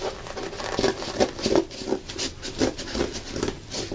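Cardboard being cut and handled: an irregular run of crackling, scraping strokes that gets louder about a second in.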